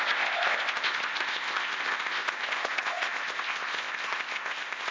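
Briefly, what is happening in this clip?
Audience applauding.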